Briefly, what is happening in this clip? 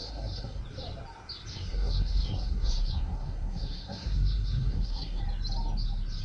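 Small birds chirping continuously, many short quick calls overlapping.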